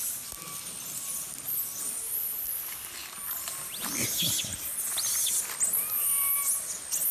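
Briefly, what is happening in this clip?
Wild animal calls: many short high chirps.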